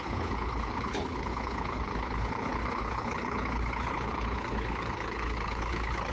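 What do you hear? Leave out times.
Heavy diesel engines of a CASE CX210B excavator and Scania dump trucks running steadily while the excavator loads soil into a truck bed, with a few sharp metal knocks.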